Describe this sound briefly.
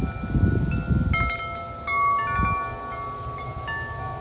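Wind chimes ringing in gusty wind: many clear, overlapping tones struck at irregular moments and left to ring.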